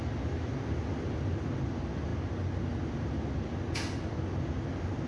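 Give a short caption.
Steady low rumble of a boat's engines heard on board, with a faint steady hum over it and wind noise.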